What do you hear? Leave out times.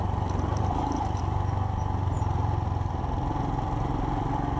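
Royal Enfield Himalayan's single-cylinder engine running under way on a dirt road, heard from the bike itself.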